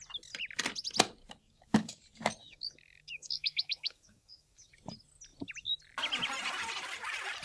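Small birds chirping, with a quick run of chirps about three and a half seconds in, among scattered light clicks and knocks. A denser hiss comes in near the end.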